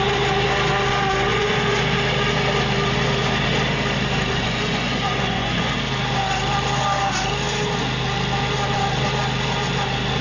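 Ditch Witch 1820 trencher's 18 hp Kohler engine running steadily, its pitch unchanging, while the digging chain cuts a trench through soil.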